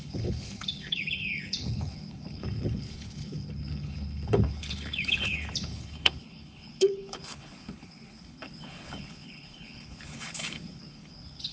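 A bird sings the same short falling phrase three times, about every five seconds, over a steady faint high whine. Low knocks and rumbles of gear being handled in a small boat come in the first half.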